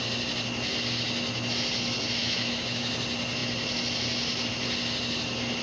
Soundscapes > Nature
Raleigh Suburbs
High quality recording of a typical Raleigh night. Hot, humid summer evening, with the distant sounds of critters in the forest, and the gentle hum of a suburban air-conditioner in the background. Recorded with a Tascam DR-100mkii, processed in Pro Tools